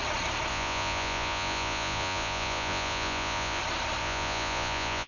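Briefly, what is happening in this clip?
Box truck's engine idling steadily at a constant level.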